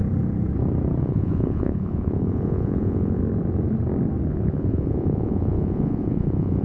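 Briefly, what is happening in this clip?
Motorcycle engines running steadily at riding speed, the camera bike's own engine mixed with the exhausts of a group of motorcycles riding close around it, over a constant rush of wind and road noise.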